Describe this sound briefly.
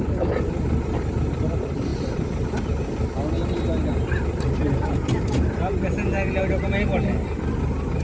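Road and wind noise from riding in a moving vehicle, with voices in the background.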